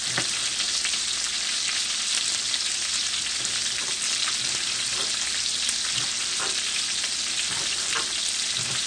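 Oxtails browning in oil in a skillet, sizzling steadily. Scattered knocks of a knife chopping peppers on a cutting board come through over the sizzle.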